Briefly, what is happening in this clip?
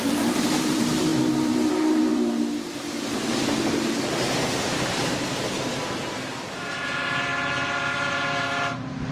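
Norfolk & Western J-class No. 611 streamlined steam locomotive running toward the camera with its train, its two-note steam whistle sounding in four blasts, long, short, long, short, over the train's steady running noise.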